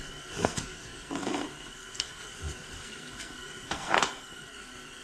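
A knife cutting through the hide and flesh at a hanging deer's neck: three short cutting sounds, two in the first couple of seconds and one about four seconds in.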